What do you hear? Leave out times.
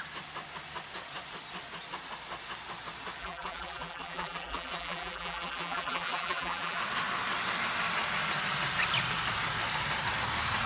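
JNR C12 66 steam tank locomotive pulling away, its exhaust chuffing in a quick, even beat over a steady hiss of steam.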